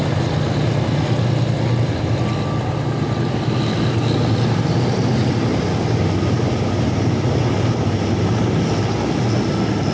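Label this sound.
train wheels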